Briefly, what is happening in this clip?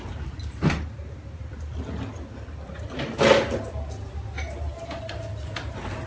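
A sliding glass patio door being opened and a manual wheelchair rolling in over its track, with several knocks.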